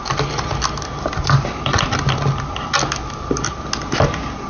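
Scattered light clicks and taps from fingers handling the opened Logitech Squeezebox Boom's display module and plastic housing, a few irregular clicks spaced roughly half a second to a second apart.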